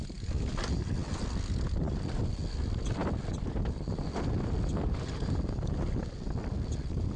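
Wind buffeting the microphone of an action camera on a mountain bike ridden fast down a dirt trail, over the rumble of knobby tyres on packed dirt. Frequent short rattles and knocks from the bike run throughout.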